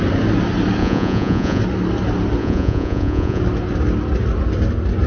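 Drag race cars' engines running loudly in a steady low rumble, with slight changes in pitch, as the cars sit lined up waiting their turn to race.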